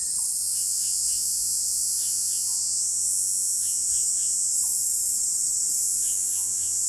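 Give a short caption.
Insects chirping in a dense chorus: a continuous very high-pitched trill with a regular pulsing, and fainter short chirps repeating lower down.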